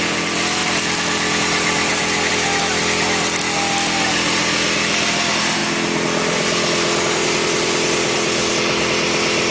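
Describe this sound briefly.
Cruiser motorcycle engine held at high revs during a burnout, its rear tire spinning.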